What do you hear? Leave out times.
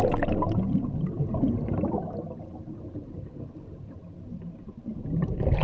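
A scuba diver's regulator underwater.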